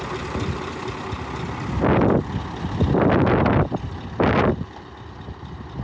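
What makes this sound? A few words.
truck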